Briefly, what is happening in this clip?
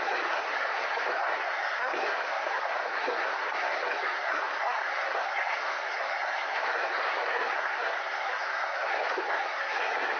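A small river flowing over shallow riffles: a steady rush and babble of water.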